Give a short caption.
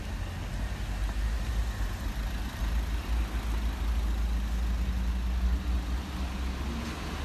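Town-street ambience.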